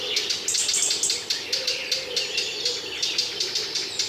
Lac de la Liez - Dawn chorus
Dawn chorus recorded after a night in my tent, on the border of the lake.